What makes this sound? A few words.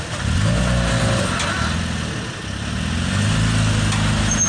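truck engine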